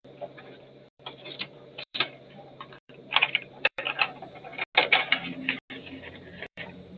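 Paper being peeled off a freshly inked printing block, with quiet crackling and rustling as the sheet pulls away from the tacky ink. The sheet is then set down. The crackle is busiest about halfway through.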